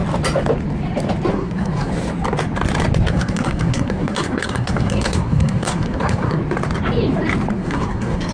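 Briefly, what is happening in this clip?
Thin clear plastic lids clicking and crackling as they are handled and pressed onto plastic dessert cups.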